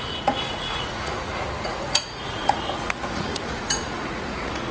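Metal spoon stirring thick oats and gram-flour batter in a glass bowl: a soft, steady wet scraping, with the spoon clinking against the glass several times.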